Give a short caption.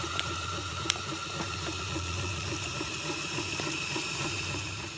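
Maxitrak 1-inch-scale live-steam Fowler ploughing engine running: a steady hiss of steam with a fast, even beat from the engine.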